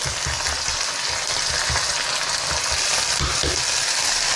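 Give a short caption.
Ground beef in sauce sizzling in a hot nonstick frying pan while a spatula stirs and scrapes through it in short strokes.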